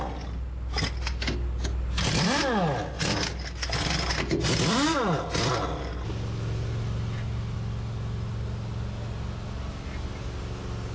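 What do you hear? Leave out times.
Pneumatic impact wrench on a tractor-sized wheel's nuts, run in repeated short bursts whose whine rises and falls with each pull of the trigger.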